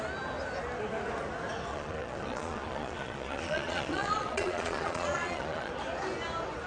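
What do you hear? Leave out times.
Overlapping chatter of many players echoing in a large indoor pickleball hall.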